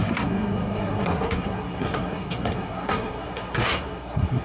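A series of clicks and knocks, then a louder clatter about three and a half seconds in and a few low thumps: a camper door being opened and handled as someone steps inside.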